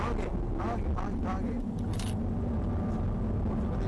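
BMW 120d's four-cylinder turbodiesel and road noise heard loud inside the cabin as the car is driven on track, a dense low rumble under a steady engine note.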